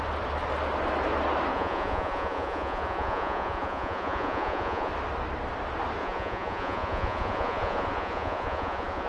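Distant steam locomotive 60163 Tornado, a Peppercorn A1 4-6-2, working hard on a climb. Its exhaust is a steady roar with no separate beats, blended with wind and rain, and wind rumbles low on the microphone.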